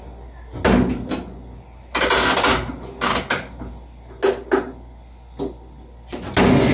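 Scattered plastic knocks and clatters as a top-loading washing machine's lid and a plastic detergent container are handled. Near the end a tap is opened with a loud knock, and water starts running in a steady hiss to fill the machine.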